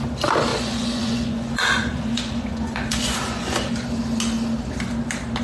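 Small plastic toiletry containers being handled: a few light clicks and taps, the sharpest about one and a half seconds in, over a faint steady hum.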